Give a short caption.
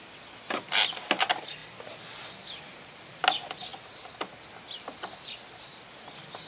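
Ratchet spanner clicking in short bursts with pauses as the bolts on a Hayter Harrier 56 mower's plastic engine cover are undone, with sharp metal clicks and knocks.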